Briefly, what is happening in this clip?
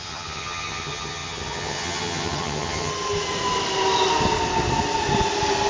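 JR Kyushu 303 series electric train slowing as it pulls into a station, its traction motors whining in a steadily falling pitch that grows louder as the train draws alongside.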